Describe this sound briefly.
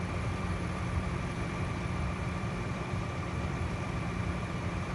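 Diesel engines of John Deere tractors and a forage harvester running as the machines drive past on grass.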